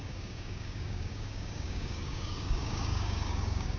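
Road traffic noise: a steady low rumble as a vehicle passes, swelling in the second half, with one brief knock just before the loudest part.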